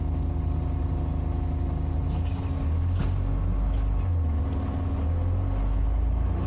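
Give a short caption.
Scania OmniLink CL94UB city bus driving, heard from inside: the engine's low drone changes pitch several times as the bus speeds up and shifts gear.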